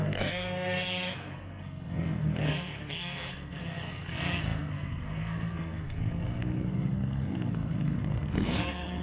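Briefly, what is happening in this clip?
Small 50cc two-stroke youth motocross bikes, including a KTM 50, revving up and down as they ride the track. The engine pitch climbs to a high whine and drops off again several times as the riders open and close the throttle, and more than one bike is heard at once.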